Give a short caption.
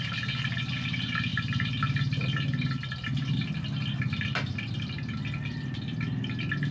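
Oil heating in a wok on a gas stove: a steady low rumble with many small scattered crackles and pops.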